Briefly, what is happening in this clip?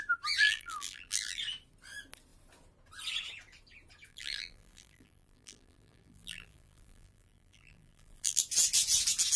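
Budgerigars and cockatiels in an aviary chirping and chattering in short, quick bursts.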